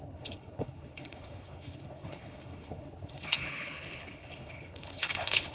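Individually wrapped cheese stick being opened: a few faint clicks of handling, then a short burst of plastic-wrapper crinkling and tearing near the end.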